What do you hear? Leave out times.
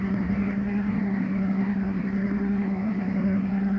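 Engine of a lifted square-body pickup on oversized mud tires running at a steady speed.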